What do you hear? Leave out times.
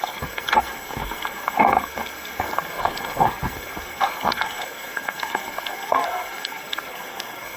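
Underwater sound heard through a diving camera: a faint wash of water with scattered clicks and a few louder knocks as the spearfisher swims with his speargun and a stringer of catch.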